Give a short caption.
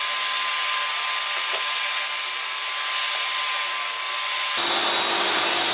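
Bench table saw running steadily, its blade spinning up through the kerf in a crosscut sled's base.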